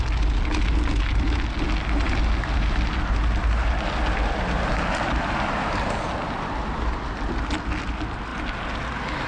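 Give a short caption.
Mountain bike's knobby tyres crunching over loose gravel on a bumpy surface, with many small clicks and rattles from stones and the bike, and a steady low rumble.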